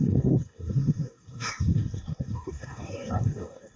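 Onlookers talking close to the microphone, overlapping voices in indistinct chatter.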